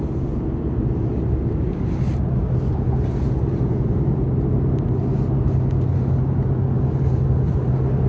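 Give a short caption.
Steady low mechanical hum holding one constant low tone, with a few faint ticks.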